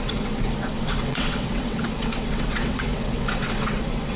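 Computer keyboard keys clicking in short, irregular runs of typing, over a faint steady low hum.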